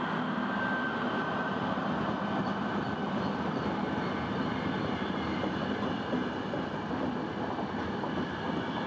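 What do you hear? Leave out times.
FS 'Caimano' electric locomotive and its long train of passenger and couchette coaches passing through a station: a loud, steady rumble of the train going by, with the wheels clattering over the rails.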